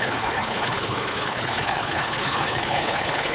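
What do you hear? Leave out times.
Scania G440 tractor unit's 13-litre inline-six diesel idling steadily.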